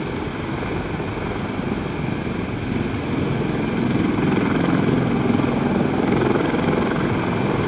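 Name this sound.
helicopter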